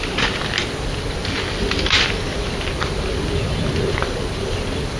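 A shotgun being handled and readied to fire: a few light clicks and knocks, with one sharper snap about two seconds in, typical of a break-action being closed.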